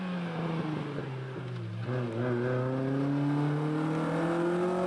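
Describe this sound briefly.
A racing-prepared Honda Civic hatchback's four-cylinder engine revving hard through a cone slalom. Its pitch climbs on each burst of acceleration and drops back as the driver lifts and brakes, several times over.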